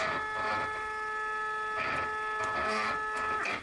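Stepper motors of a GRBL-driven coil winder whining steadily during a synchronized jog, the geared stepper turning the spindle about one and a half turns while the carriage lead screw creeps along, then stopping shortly before the end.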